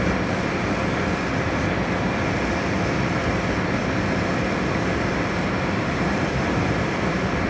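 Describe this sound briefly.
Metal lathe running steadily while a tool bit takes a turning cut along a metal bar: an even machine hum with a steady tone through it.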